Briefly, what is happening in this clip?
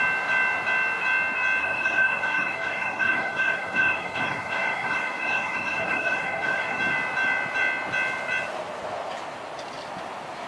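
Railroad crossing warning bell ringing rapidly and steadily over the rumble of a passing light rail train.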